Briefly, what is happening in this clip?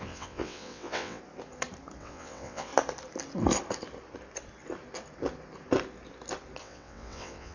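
A person tearing apart and biting into fried chicken, chewing close to a clip-on microphone, with irregular sharp clicks and crunches.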